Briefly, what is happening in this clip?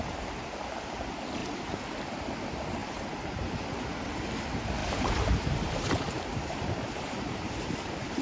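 Small waves washing up on a sandy beach, with wind gusting over the microphone.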